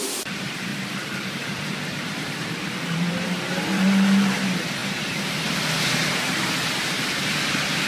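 Opens with a moment of running water, then the steady hiss of a car driving on a wet, rain-soaked road, with a low hum that swells and is loudest around four seconds in.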